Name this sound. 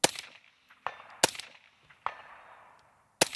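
rifle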